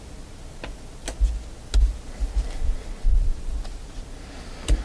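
Sports trading cards being handled and flipped through by hand: a handful of sharp, separate clicks and a few soft thuds as the cards are slid and tapped against each other.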